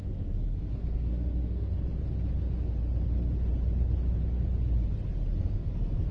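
Steady low rumble inside the cabin of a car driving through a flooded street, starting abruptly after a brief silence.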